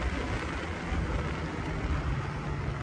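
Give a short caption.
Snowmobile engine running steadily while riding, under a continuous rushing noise.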